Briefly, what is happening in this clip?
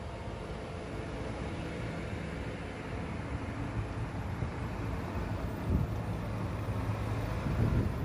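Diesel engines of farm tractors running as they drive slowly past in a procession, with a few short horn toots.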